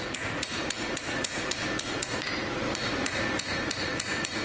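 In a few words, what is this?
hammer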